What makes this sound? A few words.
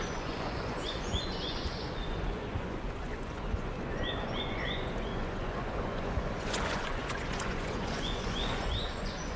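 stream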